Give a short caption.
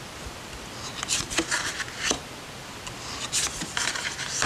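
Large oracle cards being handled: cards slid off the deck and laid down on a cloth-covered table, with soft paper rustles and a few sharp card clicks.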